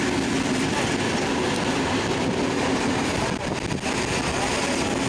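Railway passenger coaches rolling past close by as the train pulls out of the station, their steel wheels running steadily on the rails.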